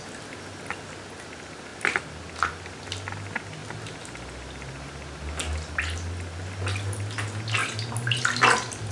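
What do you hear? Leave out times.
Indian Runner ducklings paddling in shallow bathtub water.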